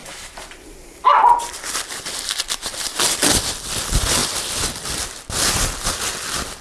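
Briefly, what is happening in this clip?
Paper bags and tissue wrapping rustling and crinkling as groceries are handled and unwrapped.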